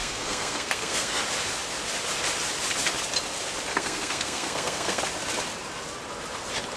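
Shredded dry leaves pouring out of a blower-vac's fabric collection bag onto a garden bed as the bag is shaken, a steady rustling hiss with faint crackles.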